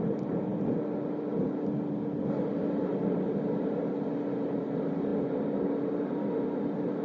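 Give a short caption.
A car driving at steady speed: engine and road noise with a steady droning hum.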